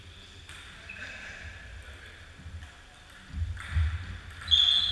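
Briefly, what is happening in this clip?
Table tennis in a sports hall: scattered clicks of the ball on bats, table and floor, with a few thumps of footsteps on the wooden floor.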